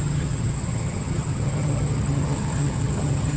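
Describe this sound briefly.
Insects chirring outdoors: one steady, high-pitched drone over a low rumble of background noise.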